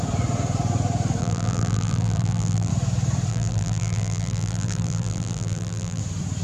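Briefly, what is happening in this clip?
Engine rumble of a passing motor vehicle.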